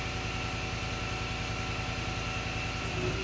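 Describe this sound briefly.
Electric overhead hoist running steadily as it lifts a failed cell out of a 36-volt industrial battery, a low hum under a steady whine.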